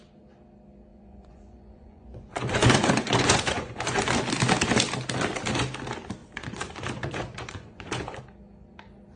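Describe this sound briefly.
A crinkly plastic bag being shaken and rustled in two bouts.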